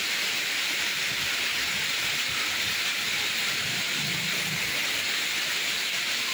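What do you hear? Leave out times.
Torrential rain pouring down in a steady, loud hiss, heavy enough to flood the ground, with occasional low rumbles underneath.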